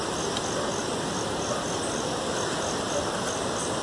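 An insect, likely a cricket, chirping steadily in short, evenly spaced high chirps, about three a second, over a faint outdoor hiss.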